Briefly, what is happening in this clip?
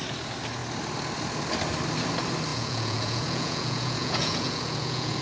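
Diesel refuse truck engine running at idle with a steady low hum.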